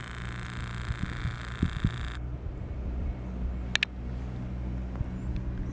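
Open chairlift running with a steady low mechanical hum, with a high steady hiss over it for the first two seconds that cuts off suddenly, and two sharp clicks about four seconds in.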